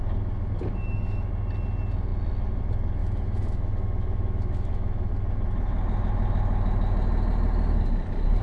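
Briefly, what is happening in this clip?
Semi truck's diesel engine running, heard from inside the cab as the truck pulls away and is shifted through its 13-speed manual transmission.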